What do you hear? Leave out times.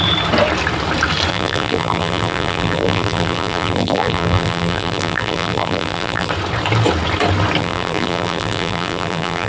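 Malpua batter deep-frying in hot oil: a steady sizzle with scattered pops and crackles.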